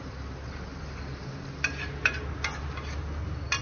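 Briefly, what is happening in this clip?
A flat metal spatula taps and scrapes against a large steel pan as an egg-and-cheese mixture is chopped and stirred.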